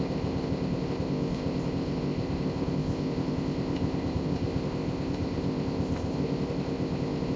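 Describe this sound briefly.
Steady cabin noise of an Airbus A320-214 airliner on final approach, heard from a seat over the wing: a constant deep rush of airflow and CFM56 engines, with a faint steady hum running through it.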